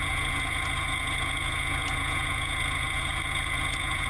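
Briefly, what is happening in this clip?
Timberjack skidder's engine running steadily as the machine drives across a field.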